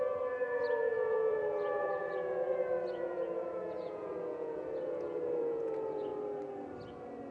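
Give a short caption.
Outdoor warning siren sounding its test signal in the distance.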